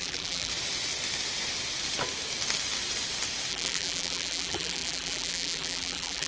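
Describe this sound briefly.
Steak sizzling on the hot top plate of a PlayStation 3 converted into a grill.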